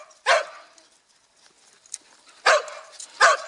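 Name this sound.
dog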